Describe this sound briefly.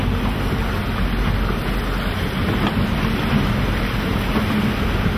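Steady hissing, rushing noise over a low rumble, from open sea beside a lava ocean entry: surf and wind around the boat, with the hiss of lava pouring into seawater.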